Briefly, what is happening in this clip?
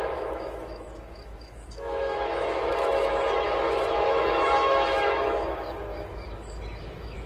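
Norfolk Southern freight locomotive's air horn sounding a series of blasts as the train approaches.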